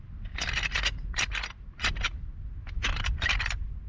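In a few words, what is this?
handling noise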